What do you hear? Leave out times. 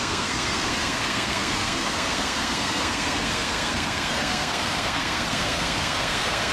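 Ramboda Falls, a 109 m waterfall, pouring down with a steady, even rush of falling water.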